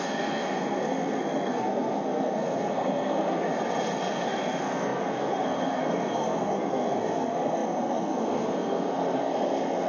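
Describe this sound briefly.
Four Kuznetsov NK-86 turbofans of an Ilyushin Il-86VKP running at takeoff power: a loud, steady roar with several thin high whines above it.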